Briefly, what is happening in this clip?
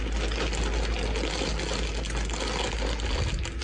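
Plastic snack wrappers crinkling and rustling as packages are handled.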